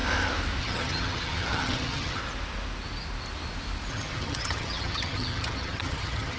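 Outdoor ambience: a steady low rumble, with a few faint, short bird chirps in the second half.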